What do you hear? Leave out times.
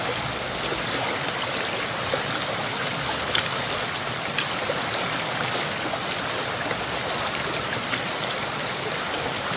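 Released floodwater rushing steadily down a shallow stream channel below a just-unblocked culvert as the flooded pond drains, with a few faint knocks.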